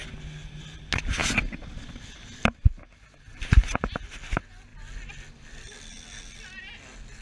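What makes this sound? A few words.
camera handling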